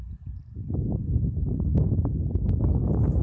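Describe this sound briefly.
Wind buffeting the microphone.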